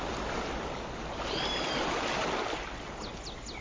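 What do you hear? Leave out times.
Sea waves washing onto a beach.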